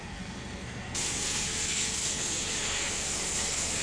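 A low steady hum, joined about a second in by a loud, steady, even hiss.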